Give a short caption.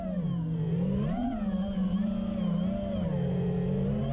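FPV quadcopter's T-Motor F40 Pro II brushless motors and propellers whining in flight. The pitch rises and falls repeatedly as the throttle is pushed and backed off through turns.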